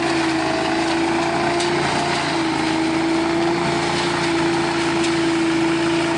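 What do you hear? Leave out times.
Billy Goat DL1801VE debris loader running at full speed, its 18 hp engine and suction fan giving a steady whine over a rush of air as leaves are drawn up the hose.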